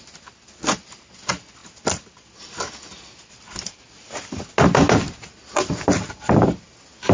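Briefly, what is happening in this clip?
Swiss Army knife awl twisted back and forth by hand in a soft pine board, scraping and clicking irregularly as it bores a through hole and begins to break through the far side.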